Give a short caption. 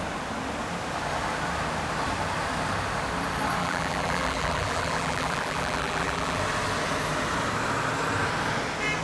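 Steady traffic noise from a busy multi-lane city street, with cars and small trucks passing below.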